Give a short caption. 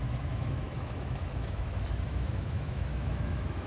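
Car engines: a steady low engine rumble through most of it.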